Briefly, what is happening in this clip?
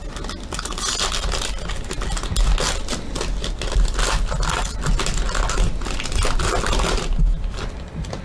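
Plastic shrink wrap and the foil wrapper of a trading-card pack being torn and crinkled by hand, in irregular crackling bursts.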